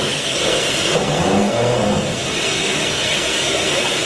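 Pere Marquette 1225, a 2-8-4 Berkshire steam locomotive, standing on a turntable with a steady hiss and rumble of steam.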